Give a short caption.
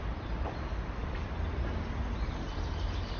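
Outdoor ambience under trees: small birds give a few short high chirps and some faint twittering over a steady low rumble.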